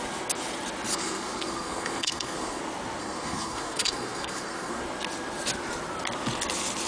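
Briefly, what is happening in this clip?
Scattered clicks and knocks of the Singer 99K hand-crank sewing machine being handled as fabric is set under the presser foot.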